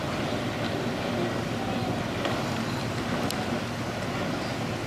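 Steady low wind rumble on the microphone with outdoor background noise.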